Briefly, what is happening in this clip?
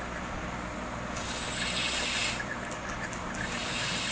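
Steady background hiss with a low hum, at an even level.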